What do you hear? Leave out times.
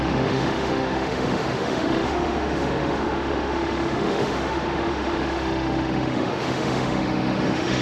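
Outboard motor pushing a small inflatable boat along at speed: a steady, unchanging engine note under a wash of wind and water noise.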